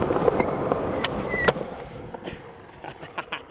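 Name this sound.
skateboard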